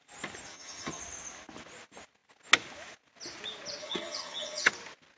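Small birds chirping in short, high calls, in a cluster near the start and another a little after the middle, with two sharp knocks about two seconds apart.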